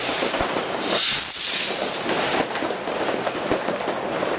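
Firework rocket launching from a bucket: a loud rushing hiss about a second in as it climbs away, over steady crackling and pops of other fireworks and firecrackers.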